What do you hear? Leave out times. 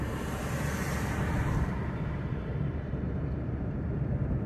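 Steady low road-and-engine rumble inside a moving car's cabin on a paved highway.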